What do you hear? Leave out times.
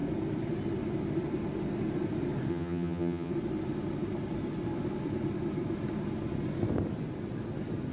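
Steady drone of a Chevrolet Optra running while parked, heard from inside its cabin, with engine and air-conditioning hum together.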